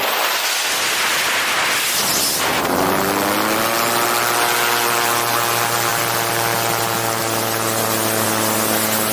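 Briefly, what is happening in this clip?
Autogyro's engine and pusher propeller in flight under heavy wind rush over an outside-mounted camera.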